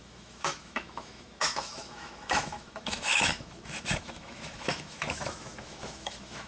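Handling noise: a scattering of sharp knocks and clicks with a longer scraping rub about three seconds in.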